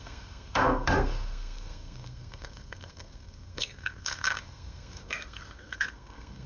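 Raw eggs being cracked over a glass mixing bowl: two sharp knocks of shell on the bowl about half a second in, then crisp crackling and clicks of shell as the eggs are broken open and pulled apart.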